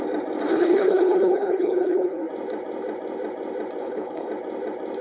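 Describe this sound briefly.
HengLong RC Sherman tank's sound unit playing a simulated tank engine idling through its small built-in speaker, a steady rhythmic chug.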